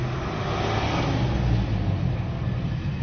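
Background road traffic: a vehicle's noise swells and fades about a half to one and a half seconds in, over a steady low hum.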